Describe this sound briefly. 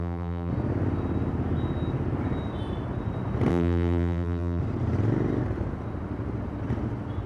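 Royal Enfield Interceptor 650's 648 cc parallel-twin engine and exhaust, heard from the saddle while riding in traffic, the revs rising and falling repeatedly with the throttle.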